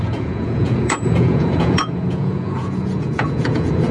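Hammer striking steel on a truck chassis frame rail: two sharp, ringing metallic clinks about a second apart, then a fainter one, over steady low background noise.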